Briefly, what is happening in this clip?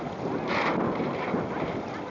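Wind buffeting the microphone over small waves lapping on open lake water.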